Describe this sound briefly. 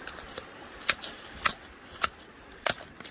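A hammer striking rock over and over to chip a sample off a quartz vein.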